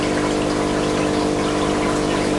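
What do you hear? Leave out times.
Steady machine hum with several held tones, under a faint watery trickle and a few small ticks.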